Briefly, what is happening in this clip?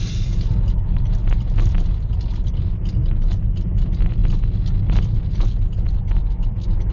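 Steady low rumble of a car driving, engine and road noise heard from inside the cabin, with faint scattered clicks and rattles.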